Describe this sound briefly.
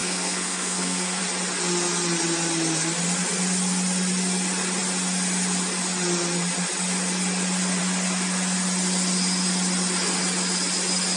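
MISSILECNC M5S CNC cutter running with its oscillating knife: a steady low hum with brief dips and wavers, over a dense steady rushing like a vacuum blower.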